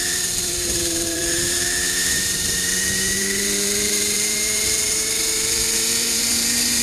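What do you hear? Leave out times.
X-Cell 90 nitro RC helicopter's two-stroke glow engine and rotor spooling up.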